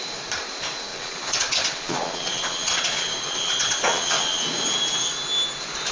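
Rock wool sandwich panel production line running: a steady machine hiss with scattered clicks and knocks and a thin high whine, joined by a second whine from about halfway through for a few seconds.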